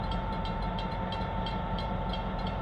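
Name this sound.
locomotive engine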